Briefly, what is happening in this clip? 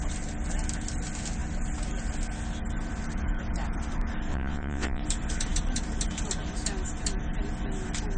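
Interior noise of an SJ X2000 high-speed electric train running at speed, heard from inside the passenger car: a steady low rumble with a few steady humming tones held over it.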